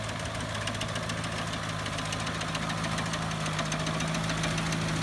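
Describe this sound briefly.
Small tractor engine running steadily, growing louder as it approaches while pulling a McCormick grain reaper through wheat.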